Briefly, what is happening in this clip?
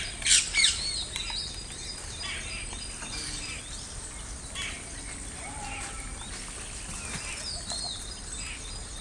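Small birds chirping and twittering in repeated bursts of rapid high notes, with a few short lower calls in between.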